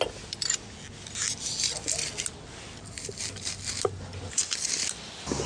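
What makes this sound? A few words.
hand grinder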